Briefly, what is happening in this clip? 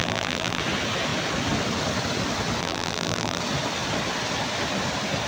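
Waterfall: a curtain of water pouring into a pool and churning it to foam, heard close up as a steady, unbroken rush and splash.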